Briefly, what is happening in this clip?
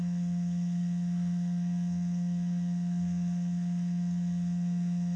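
CNC 3018 router spindle motor running at a steady speed.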